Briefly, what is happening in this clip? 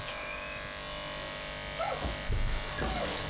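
Electric hair clippers buzzing steadily as they shave close around the ear.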